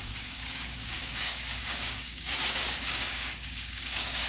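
Large thin plastic wall mural crinkling and rustling as it is unfolded and held up, in several swells, the loudest about two seconds in, over a steady low hum.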